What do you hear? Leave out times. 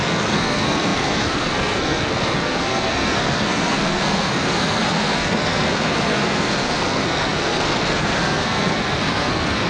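Steady wind rush and road noise from a Toyota MR2 Mk2 driving at speed, picked up by a camera mounted outside the car, with wind on the microphone.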